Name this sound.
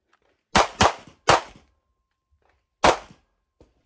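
pistol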